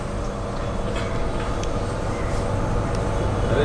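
A steady low background hum, with a few faint knocks and rustles of people moving about a second in.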